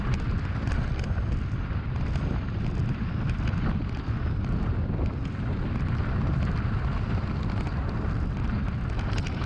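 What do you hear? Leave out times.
Mountain bike ridden over rough ground: steady wind rumble on the action camera's microphone, with tyre noise and many short rattles and knocks from the bike.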